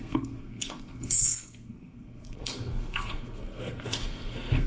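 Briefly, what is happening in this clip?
Two people eating soupy pork-leg and black lentil dal with rice by hand, with wet chewing, lip-smacking and slurping.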